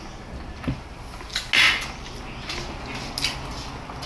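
Sporadic eating sounds from a person at a table: a few soft clicks and taps, with one louder, short noisy sound about one and a half seconds in.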